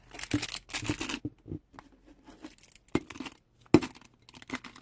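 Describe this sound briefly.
Plastic snack wrappers crinkling and rustling as packaged sweets and a cookie pack are pushed into a glass jar, with a few sharp knocks of packets against the glass.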